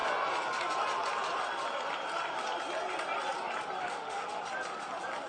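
A Spanish-language TV football commentator's long, drawn-out goal cry as the ball goes into the net, over stadium crowd noise.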